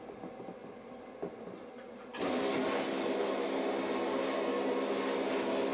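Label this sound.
vapor blaster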